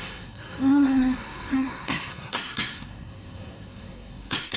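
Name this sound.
humming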